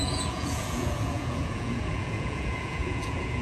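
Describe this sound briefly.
Passenger train running along the platform, a steady rumble of wheels on rails.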